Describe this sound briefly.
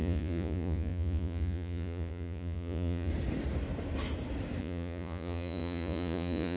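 Freight cars rolling past at close range: steady noise of steel wheels on rail.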